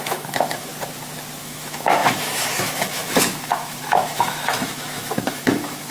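Handling noise from a small boxed nixie clock being gripped and turned on a wooden desk: a scatter of light knocks and clicks as fingers and the box bump, the sharpest about two seconds in, over a faint steady low hum.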